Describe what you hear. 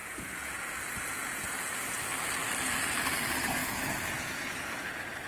Sound effects > Vehicles
car sunny 05
car, engine, vehicle